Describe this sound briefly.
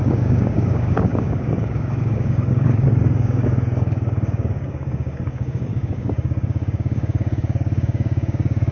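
Motorcycle engine running steadily under way, with wind noise over the microphone and a few short sharp knocks.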